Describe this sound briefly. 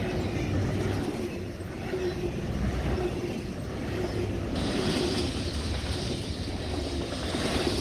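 Double-stack intermodal freight train's well cars rolling past at track speed: a steady loud rumble with repeated clatter of the wheels over the rail joints, and an on-and-off hum from the wheels on the rail.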